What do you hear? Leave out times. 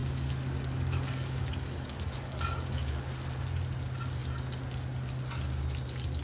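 Shrimp fritters frying in oil in a cast-iron pan: a steady sizzle with fine crackles, over a steady low hum.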